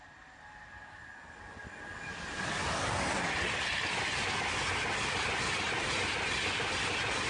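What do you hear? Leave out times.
Train passing at speed through a level crossing.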